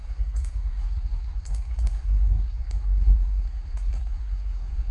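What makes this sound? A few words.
mouse clicks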